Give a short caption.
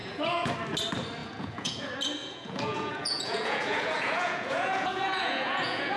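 Live game sound of basketball on a hardwood gym floor: the ball bouncing again and again as it is dribbled and passed, under players' and spectators' shouts.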